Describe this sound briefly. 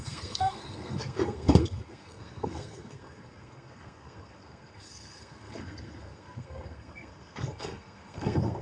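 Automated side-loader garbage truck emptying a wheeled cart: its engine runs while the hydraulic arm lifts and tips the bin into the hopper.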